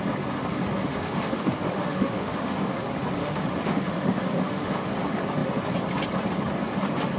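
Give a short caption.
A steady low hum under a constant hiss, with a few faint clicks.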